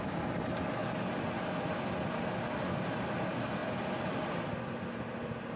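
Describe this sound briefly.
Late-1960s Sears Coldspot 18,600 BTU window air conditioner running, its new Fasco fan motor blowing a steady rush of air through the grille.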